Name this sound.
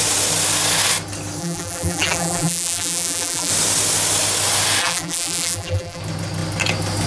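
spray gun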